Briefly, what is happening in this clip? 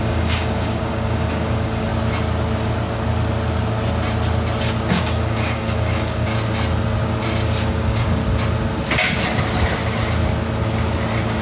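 A steady mechanical hum with a few sharp clicks.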